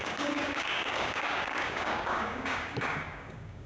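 Audience clapping, many quick claps with a few voices among them, dying away about three and a half seconds in.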